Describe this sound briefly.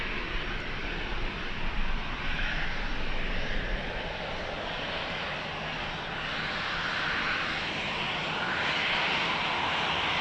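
Luxair Boeing 737's CFM56 turbofan jet engines running at taxi power as the airliner rolls past. A steady jet whine and hiss with an uneven low rumble.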